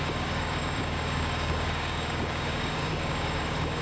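Piper PA-28's piston engine and propeller droning steadily in flight, heard inside the cabin.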